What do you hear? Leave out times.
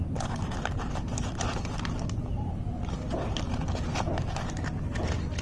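Foil-and-paper chocolate wrapper crinkling and rustling in the hands as the bar is unwrapped, in a run of small crackles.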